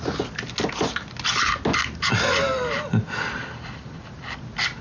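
Hands unscrewing the threaded metal body sections of a paintball high-pressure regulator: scattered small clicks, scrapes and handling noises of the parts turning and knocking together.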